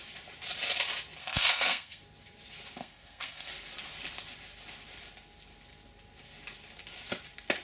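Goalkeeper gloves being handled: fabric and latex rustling and crinkling, with two louder bursts between about a half and one and a half seconds in, then a few lighter rustles.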